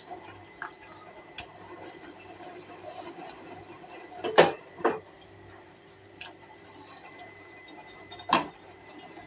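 Hot water draining and dripping from freshly blanched spinach in a stainless-steel mesh strainer into a steel sink, with small scattered ticks. Sharp clicks come twice about halfway through and once near the end, over a steady faint hum.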